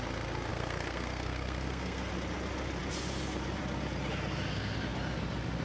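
1954 Farmall Super MTA tractor engine running steadily at low speed as the tractor drives past close by; its low beat becomes more distinct near the end. A brief hiss comes about three seconds in.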